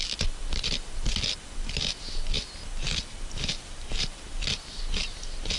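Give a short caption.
A person biting into and chewing a carrot.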